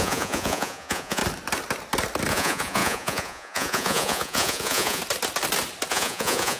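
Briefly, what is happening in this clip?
Firecrackers packed inside a burning Ravana effigy going off in rapid, continuous volleys of bangs and crackles.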